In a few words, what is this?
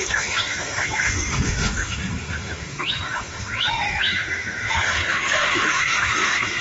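bird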